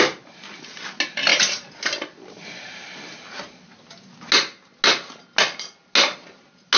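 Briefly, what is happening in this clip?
Small sledgehammer striking the steel brake backing plate of a Toyota 7.5-inch rear axle, metal-on-metal blows knocking the plate loose from the axle housing.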